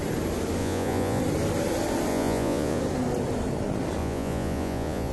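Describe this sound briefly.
Bus engine droning as the bus passes close alongside and pulls ahead, over steady road noise.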